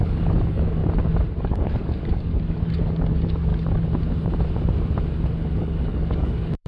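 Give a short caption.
Wind buffeting the microphone of a road vehicle driving along a highway, over a steady low engine hum and road noise.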